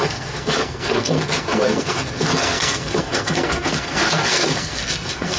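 Gloved hands rummaging in a cardboard parts box: cardboard flaps and plastic-bagged metal fittings rustling and clinking in irregular bursts, loudest a little past the middle.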